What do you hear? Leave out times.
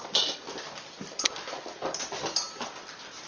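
Five-week-old Weimaraner puppies.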